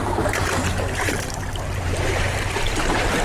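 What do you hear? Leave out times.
Small waves washing against jetty rocks, with wind on the microphone.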